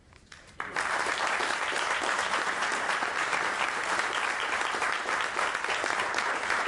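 An audience applauding, many people clapping at once. The applause starts suddenly about half a second in and stays loud and steady.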